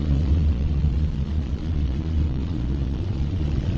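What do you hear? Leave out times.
Heavy rain falling on a car, heard from inside the cabin, with a steady low rumble of the car driving through the downpour.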